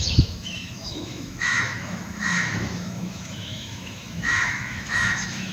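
A crow cawing: two pairs of short harsh caws, one pair near the middle and one later. A low thump comes just after the start.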